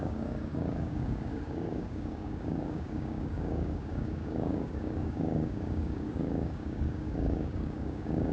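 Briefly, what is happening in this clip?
Kitten purring faintly and steadily close by, a low rumble swelling and fading with each breath in and out.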